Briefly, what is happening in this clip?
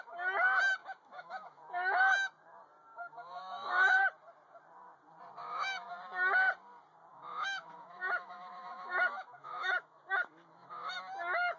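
Many loud goose honks in quick clusters of two to four, some overlapping.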